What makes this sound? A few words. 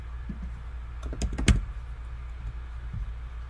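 keyboard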